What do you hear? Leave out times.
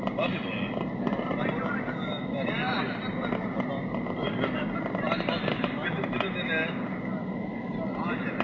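Steady road and engine noise of a car driving at motorway speed, heard from inside the cabin, with indistinct voices mixed in.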